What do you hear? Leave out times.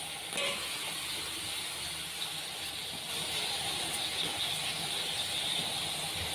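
Blended spice paste, onion and tomato pieces frying in hot oil in a wok, a steady sizzling hiss.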